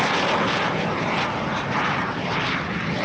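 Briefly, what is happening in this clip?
Aermacchi MB-326 jet trainer's single Viper turbojet running at full takeoff power as the aircraft climbs away just after liftoff: a loud, steady jet noise.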